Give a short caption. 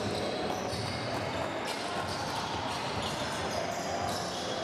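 Basketball game sounds in a gym: a ball bouncing on the court amid short knocks, over a steady din of players' and spectators' voices.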